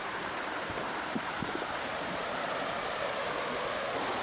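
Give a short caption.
Shallow, rocky river running over stones.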